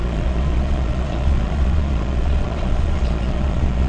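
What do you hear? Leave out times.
Land Rover engine running at low speed off-road, its revs dipping and rising several times, with a few sharp knocks from the vehicle.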